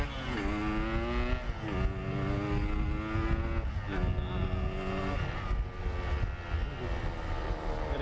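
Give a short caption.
Yamaha RX-King's 135cc two-stroke single-cylinder engine under way.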